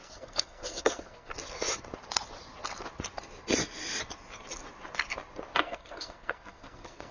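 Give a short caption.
Close-miked eating sounds of braised lamb shank.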